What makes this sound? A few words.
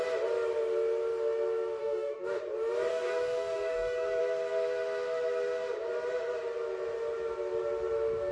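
steam whistle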